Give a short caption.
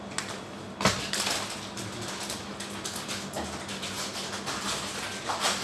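Light, irregular clicking and rustling from ingredients and packaging being handled at a kitchen counter.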